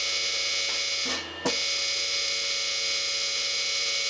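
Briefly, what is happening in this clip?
Tesla coil powering up.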